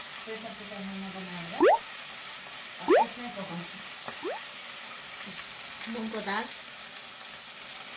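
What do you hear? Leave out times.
Onions frying in hot oil in a pan, a steady sizzle, stirred with a spatula.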